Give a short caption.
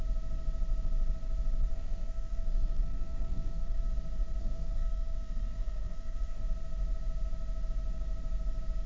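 Helicopter in flight heard from inside the cabin: a loud, steady deep rumble with a constant high whine over it.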